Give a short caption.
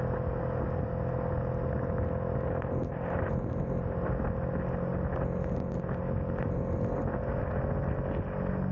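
Motorcycle engine running steadily in third gear at highway speed over a rush of wind and wet-road noise.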